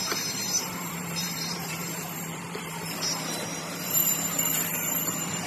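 Steady machine hum: a motor running evenly with a constant low drone.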